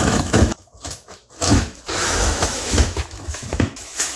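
Open scissors blade drawn along the packing tape on a large cardboard box, slitting the tape in two long rasping strokes with knocks against the cardboard. Near the end the cardboard flap is pulled open.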